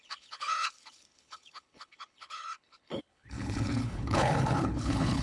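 Hens clucking, with two longer drawn-out calls about a half and two and a half seconds in. Nearly three and a half seconds in, a lion roars loudly for about two seconds.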